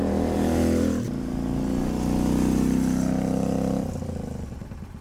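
Honda Magna motorcycle engine passing close by on the road: its note drops about half a second in as it goes past, then fades as it rides away round the bend.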